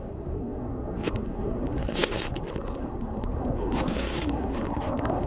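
Footsteps crunching on dry straw and dirt: a few scattered crunches, the loudest about two seconds in and another about four seconds in.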